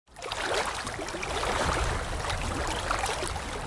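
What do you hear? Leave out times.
Riverside ambience.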